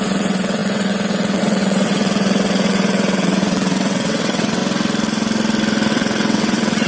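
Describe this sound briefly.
Honda GX160 single-cylinder engine, freshly rebuilt, running steadily just after a pull start.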